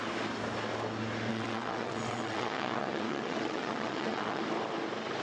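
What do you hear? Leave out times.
A pair of Westland Lynx helicopters flying a formation display: the steady drone of their rotors and turbine engines. A low hum runs under a broad rushing noise and holds loud throughout, easing slightly now and then as the aircraft turn.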